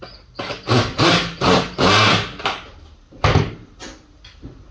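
Cordless drill driving self-drilling screws through the wall of a galvanised steel duct, in a run of short loud bursts, then a single sharp knock about three seconds in.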